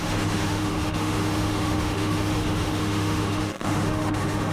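A powered parachute's engine and propeller run at a steady cruise drone in level flight, with wind rushing past the open airframe. The sound dips briefly about three-quarters of the way through.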